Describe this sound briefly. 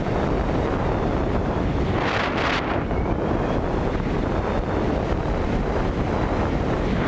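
Airflow rushing over the on-board camera's microphone of a Skywalker 1900 FPV model glider in flight.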